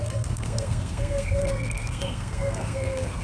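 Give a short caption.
Bed of glowing charcoal embers crackling with scattered faint pops over a steady low rumble.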